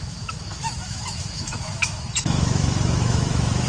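A motor engine idling: a steady low pulsing rumble that gets louder a little over halfway through. A few faint short high chirps and two sharp clicks sit above it.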